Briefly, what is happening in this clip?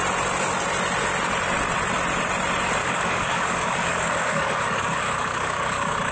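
Engine of a 35-year-old Benassi walk-behind tiller, a Minarelli, running steadily under the operator's hands.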